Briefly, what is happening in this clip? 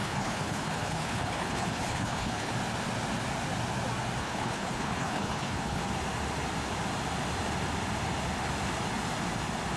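Steady rush of fast-flowing floodwater.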